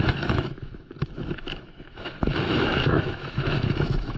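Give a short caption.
Rope and gear being handled close to the microphone on a stand-up paddleboard: irregular rustling and rubbing with scattered small knocks.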